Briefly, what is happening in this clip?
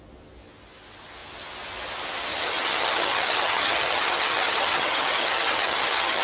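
Waterfall.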